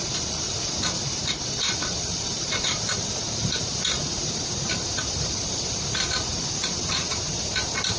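Irregular small metallic clicks and ticks from a T-handle hex wrench turning screws into a Honda GX35 four-stroke trimmer engine during assembly, with one sharper click near the end, over a steady background hiss.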